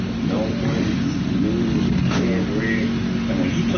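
Muffled, indistinct speech over a steady low hum, with a single sharp click a little over two seconds in.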